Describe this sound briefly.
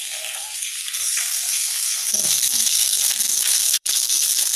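Soft splashes and rustles of hands working chicken pieces through dry flour and a bowl of water, over a faint hiss.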